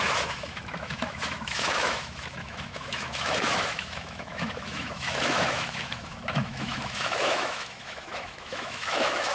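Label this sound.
water splash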